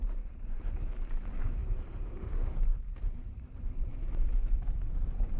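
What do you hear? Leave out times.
Wind rushing over the microphone of a mountain bike's onboard camera on a fast descent, together with tyre noise on the dirt and gravel trail.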